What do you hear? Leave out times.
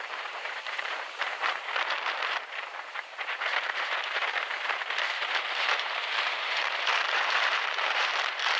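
High surf breaking near the shore.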